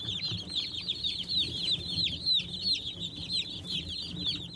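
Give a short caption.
A brooder full of baby Cornish cross broiler chicks peeping all at once: a dense, continuous chorus of high, shrill peeps.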